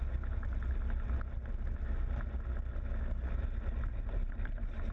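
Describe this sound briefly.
Go-kart engine running steadily at speed, heard through a camera mounted on the kart's loosely fixed front plastic fairing, with a heavy low rumble underneath.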